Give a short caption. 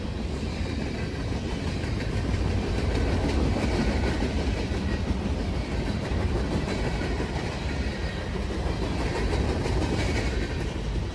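Freight train cars rolling past on the near track.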